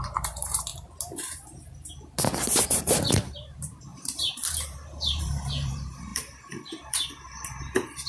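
Scattered clicks and knocks from a hand working the control panel and knob of a Mueller Energy 8 kg washing machine as it is switched on, loudest in a short cluster about two and a half seconds in. Faint short bird chirps come and go.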